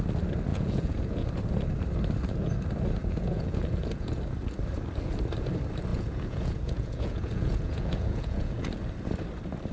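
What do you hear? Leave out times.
Steady rumble of an O gauge model train running along its garden track, heard from a camera riding on the train, with many faint clicks from the wheels on the rails.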